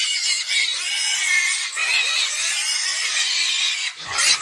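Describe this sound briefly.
A group of young pigs in a pen squealing almost without a break, high-pitched calls that rise and fall.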